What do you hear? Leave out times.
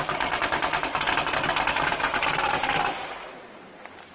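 Off-road race buggy's engine running at idle with a dense, rapid rattle.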